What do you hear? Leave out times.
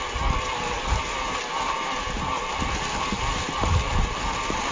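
Electric mountain bike climbing a forest track: a steady motor whine over tyre noise on dirt and dry leaves, with uneven low rumbles of wind on the microphone.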